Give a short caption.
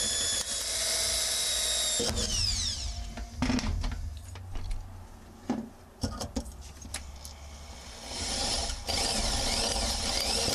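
Power drill boring through the sheet-steel cargo floor of a 1977 VW Bus in two runs, its motor whining up to speed and winding down each time.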